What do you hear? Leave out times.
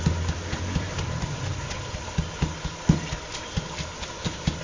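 Wooden pestle pounding garlic cloves with salt in a mortar, crushing them to a paste.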